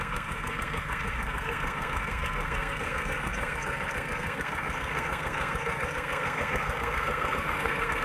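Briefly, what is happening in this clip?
Single-cylinder Kubota RT120 diesel on a two-wheel walking tractor, running steadily while it drags a tiller through a muddy rice paddy, with a fast, even beat of firing strokes.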